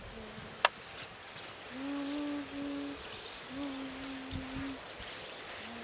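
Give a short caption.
An insect trilling in one thin, steady high-pitched tone that pulses finely throughout. Over it come several low, held humming notes that step up and down in pitch, and a couple of faint clicks.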